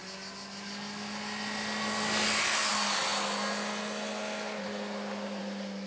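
Yamaha FZ6 Fazer S2's 600 cc inline-four engine held at steady high revs as the motorcycle passes close by. It swells to its loudest about two to two and a half seconds in, then fades as the bike rides away.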